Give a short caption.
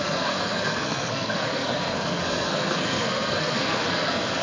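Freight train cars rolling past: a steady, unbroken noise of steel wheels running on rail.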